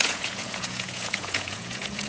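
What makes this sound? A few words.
gravel crunching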